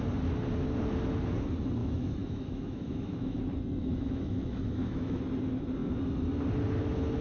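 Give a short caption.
Kawasaki ZX-25R's 250cc inline-four engine pulling hard under the rider, its pitch climbing in several runs that each drop back at a gear change, with quieter off-throttle stretches between. Heavy wind noise runs underneath.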